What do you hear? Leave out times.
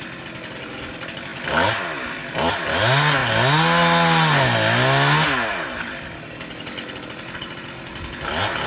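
Stihl chainsaw idling steadily.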